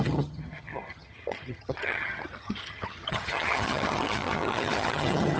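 A loaded aluminium canoe on a portage cart knocking and rattling as it is run down a rock slab. A rising rush of scraping and water builds over the last two seconds as its bow slides into the lake.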